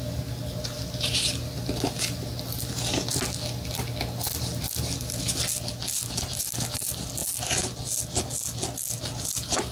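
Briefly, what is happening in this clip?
A folded cloth pad on a tool rubbed back and forth over the leather of a slipper, a steady scrubbing, all over a low steady hum.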